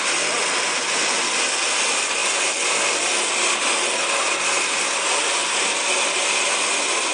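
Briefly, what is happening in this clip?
Small electric gear motors of two tethered hobby robots whirring steadily while the robots drive and push against each other, a continuous mechanical whine with no pauses.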